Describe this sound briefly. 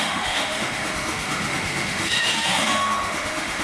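Steam traction engine running under load on a drive belt, with a fast, even exhaust and machinery beat.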